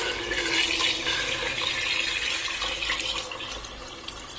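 Water pouring from a steel vessel into an aluminium pressure cooker of chicken masala gravy: a steady splashing pour into liquid that trails off near the end.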